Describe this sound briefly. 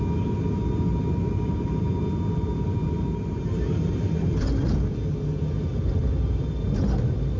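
Cabin noise of a turboprop airliner descending to land: the steady drone of its engines and propellers.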